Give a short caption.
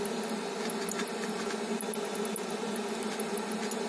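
A steady mechanical hum at an even level, with a few light clicks and taps now and then.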